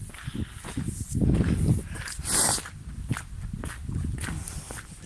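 Footsteps and rustling handling noise, a run of irregular low thumps with a brief brighter rustle about halfway through.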